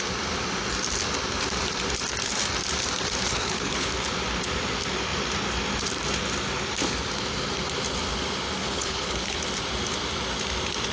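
Close handling noise: a steady crackle with many scattered sharp clicks as hands work with a clear plastic bag and a plastic toy car right by the microphone.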